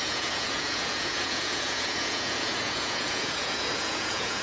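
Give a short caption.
Hand-held hair dryer running steadily, blowing air onto hair with a constant rushing hiss.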